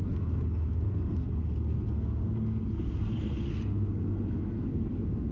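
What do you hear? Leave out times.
Inside the cabin of a Boeing 737-800 rolling out on the runway after landing: a loud, steady low rumble from the wheels and engines.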